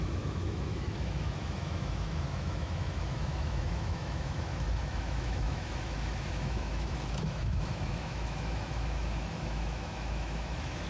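Car interior noise while driving slowly: a steady low engine and road rumble, with one brief louder bump about seven seconds in.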